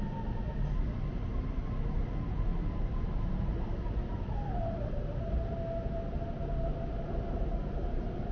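Guangzhou Metro Line 18 train heard from inside the carriage while it runs through the tunnel: a steady deep rumble and hiss, with a thin whine that glides down in pitch about five seconds in and then holds.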